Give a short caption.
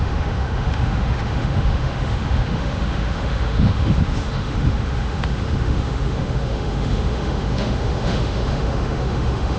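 Mitsubishi ASX 1.8 MIVEC inline-four petrol engine idling, a steady low hum.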